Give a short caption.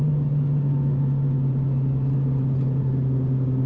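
The BAe Jetstream 41's Garrett TPE331 turboprop engines and propellers running at low power while the aircraft taxis, heard inside the cabin as a steady propeller drone with a strong low hum.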